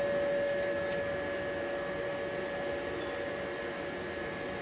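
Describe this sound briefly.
A JR West 105 series electric train standing at the platform, humming steadily with one clear, unchanging tone over a low hiss.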